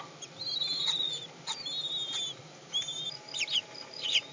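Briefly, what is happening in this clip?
Freshly hatched kestrel chicks cheeping: many short, thin, high peeps, each falling in pitch.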